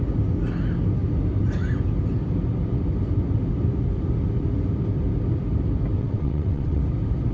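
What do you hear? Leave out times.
Steady low cabin roar of an Airbus A320 in flight, the engine and airflow noise heard from inside the cabin at a window seat over the wing.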